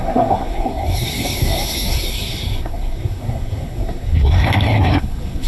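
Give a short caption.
Scuba diver breathing underwater through a regulator: a hissing inhale alternating with a loud bubbling exhale, repeated over several breaths.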